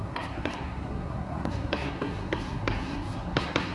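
Chalk writing on a blackboard: a quick irregular string of short taps and scratches as the letters are formed.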